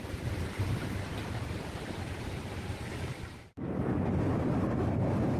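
Heavy thunderstorm rain, a steady rush. About three and a half seconds in it cuts out for an instant and comes back louder and deeper.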